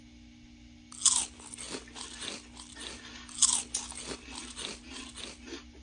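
A person chewing a mouthful of crunchy cereal in milk: crisp crunches begin about a second in and go on irregularly for several seconds.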